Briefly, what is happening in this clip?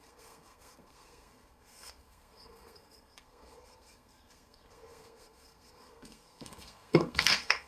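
Wood and hand tools being handled on a workbench.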